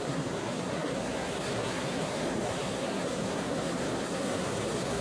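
Steady rush of water as the river flushes out over shingle at its mouth, mixed with heavy surf breaking on the sea beyond.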